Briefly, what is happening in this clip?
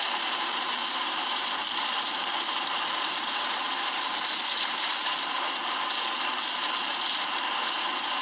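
Moving single-deck bus heard from inside the passenger saloon: a steady, rasping mechanical running noise from the engine and drivetrain, with a faint held whine, at an even level throughout.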